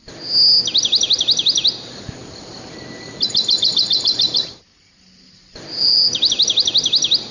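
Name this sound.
bird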